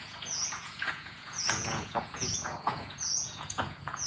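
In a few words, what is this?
bird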